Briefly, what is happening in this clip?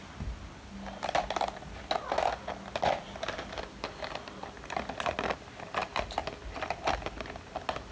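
Scattered light clicks, taps and rustling from things being handled close to the microphone.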